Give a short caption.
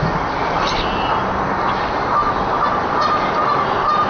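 Geese honking several times over a steady background hiss, with faint high bird chirps in between.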